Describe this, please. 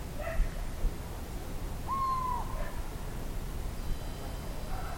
Soundscapes > Nature
Ambience Night StrangeWithDogsBirdWhistle Part2
Record - Zoom h1n. I was interested in bird sound at night, and decided to recorded it part 1
field-recording, eerie, soundscape, nature, strange, night, dogs, background, outdoor, ambient, whistle, mysterious, bird